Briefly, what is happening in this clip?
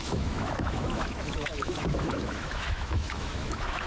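Two people paddling a tandem sea kayak: double-bladed paddles dipping and splashing in calm water at an irregular rhythm, with wind buffeting the microphone.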